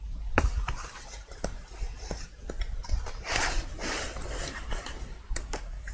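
Paper rustling as pages of a pad of patterned craft paper are handled and flipped through, with scattered light taps and clicks; the loudest rustle comes about halfway through.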